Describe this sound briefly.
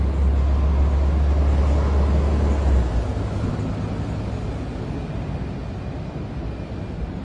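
R160B subway train running on an elevated track.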